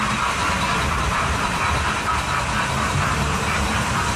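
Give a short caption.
Model railway locomotives running on the layout track: a steady whirr of small electric motors with the fine rapid rattle of wheels on rails.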